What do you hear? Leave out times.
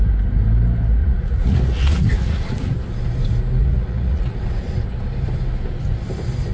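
Automatic cloth car wash heard from inside the car: a low rumble with scattered knocks as the cloth strips and machinery work over the car.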